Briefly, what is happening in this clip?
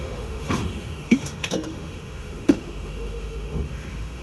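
Steel spoon and utensils clinking against a steel pot at a dosa griddle.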